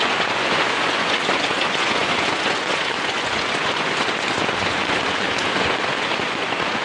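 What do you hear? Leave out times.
Loud, steady rain falling on a fabric umbrella held just overhead and on a wet concrete path; it starts abruptly.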